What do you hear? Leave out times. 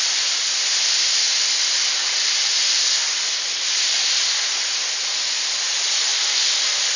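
Gravity-feed air spray gun hissing steadily as it sprays primer.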